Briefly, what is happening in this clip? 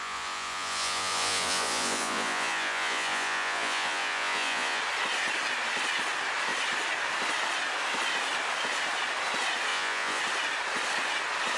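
A locomotive-hauled passenger train approaches and passes close by at speed.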